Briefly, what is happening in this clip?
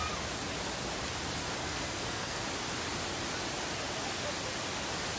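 A great mass of water rushing and cascading down a special-effects canyon set, released as a staged flood. It makes a loud, steady rush with no breaks.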